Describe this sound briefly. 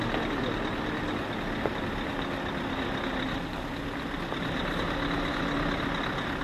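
Loaded Scania timber truck's diesel engine running steadily as the truck drives, with tyre and road noise.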